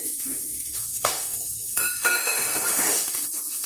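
Chopped green chillies sizzling in hot oil in a steel pan as they are stirred, a steady frying hiss with a few sharp clinks against the pan.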